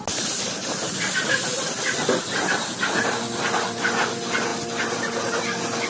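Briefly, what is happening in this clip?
Compressed-air spray gun hissing as it sprays finish onto the wooden bed frame.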